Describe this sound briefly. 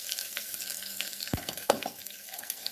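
Curry leaves sizzling in hot oil in an aluminium pressure cooker, with cumin and mustard seeds crackling in a tempering.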